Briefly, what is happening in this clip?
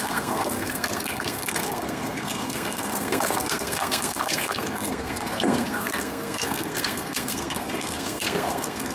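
Silicone spatula stirring a wet mixture of grated cassava and coconut in a glass bowl: faint, irregular squelching and small clicks as the spatula works the mix and scrapes the bowl.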